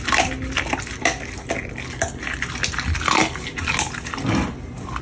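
A pit bull chewing raw food, with sharp, irregular cracks about once a second as her teeth work through it.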